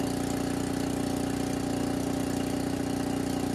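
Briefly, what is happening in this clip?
Briggs & Stratton 6 hp Intek engine on a pressure washer, just started and running steadily on its own. The owner takes it to have low compression, likely from bad piston rings or piston.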